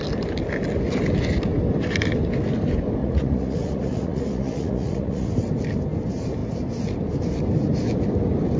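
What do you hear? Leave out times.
A toothbrush scrubbing algae off a small turtle's shell: a steady rubbing of bristles on shell with many small clicks.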